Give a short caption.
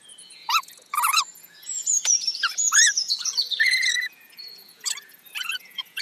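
A large flock of birds calling, with many overlapping chirps and twitters.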